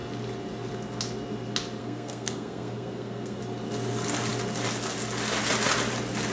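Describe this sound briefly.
Soft squishing of thick brigadeiro going into a plastic piping bag, with scattered light clicks.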